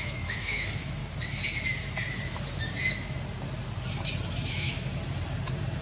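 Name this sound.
animal calls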